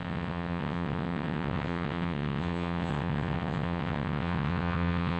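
Steady road-traffic noise from the street, a low rumble that grows louder from about one and a half seconds in, with a few faint clicks of grooming scissors snipping.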